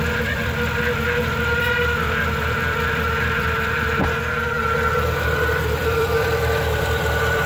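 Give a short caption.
A GM van's engine running, with a steady whine from under the hood over the low engine hum.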